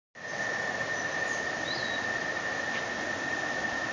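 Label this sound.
river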